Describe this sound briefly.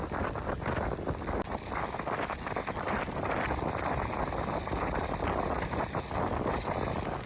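Strong hurricane wind buffeting the microphone in gusts, a loud rumbling rush.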